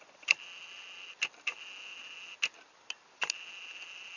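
Zoom motor of a FujiFilm FinePix S4800 bridge camera whining in three short runs as the lens zooms out, with a sharp click as each run starts and stops.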